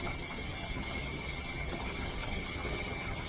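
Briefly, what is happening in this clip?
Steady high-pitched insect trilling with an even pulse, and a couple of faint clicks.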